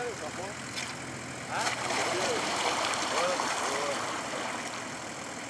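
A 4x4's engine running low and steady, then growing louder about one and a half seconds in as the vehicle pushes down a muddy, water-filled rut, and easing off toward the end.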